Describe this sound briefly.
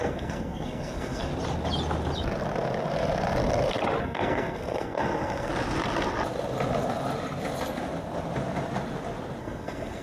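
Skateboard wheels rolling over pavement, with several sharp clacks of the board popping and landing.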